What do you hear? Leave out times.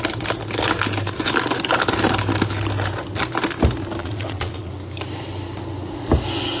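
Foil trading-card pack wrapper crinkling and tearing open, with cards handled in the hands.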